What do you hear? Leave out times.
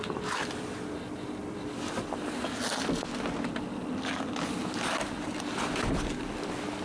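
Rustling, clicks and knocks from a handheld camera being moved around a car's cabin.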